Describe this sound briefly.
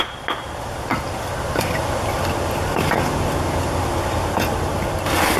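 Sharp knocks of a hand tool striking something hard.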